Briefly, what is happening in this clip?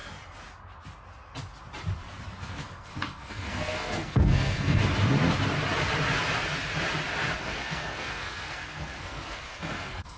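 A wooden desk being dismantled: scattered bangs and knocks of boards being forced apart.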